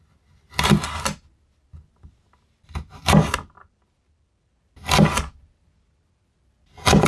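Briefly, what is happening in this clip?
Stainless steel vegetable cleaver chopping down through a stack of carrot sticks onto a wooden cutting board, dicing them into cubes.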